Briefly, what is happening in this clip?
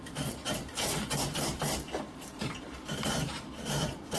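Runs of short rubbing strokes from a metal hand tool filing and scraping along the edge of a hardwood dovetail-plane body held in a vise, trimming it until it fits.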